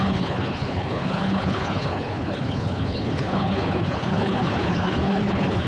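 Distant Norfolk Southern GE AC44C6M diesel locomotive approaching, a steady low engine drone and rumble under faint bird chirps.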